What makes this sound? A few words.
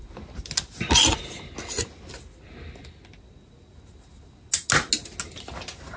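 model parts handling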